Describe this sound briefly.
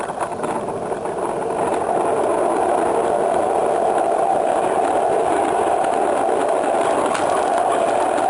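A ride-on miniature railway train's wheels running on the track, heard from the caboose.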